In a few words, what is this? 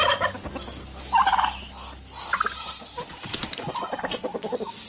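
turkey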